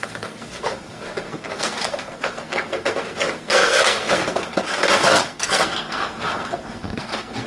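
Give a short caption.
A cardboard toy box being opened by hand and its plastic insert tray slid out.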